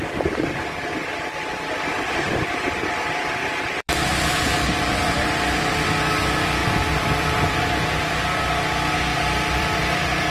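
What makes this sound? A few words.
fire engine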